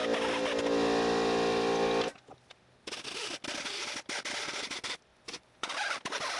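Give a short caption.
Corded electric power tool, a grinder or drill, running at a steady pitch.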